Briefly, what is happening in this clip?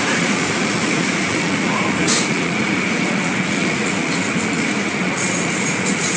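Automatic tunnel car wash running, heard from inside a car going through it: a steady machinery rumble with a faint steady whine, water spray and cloth strips slapping the car.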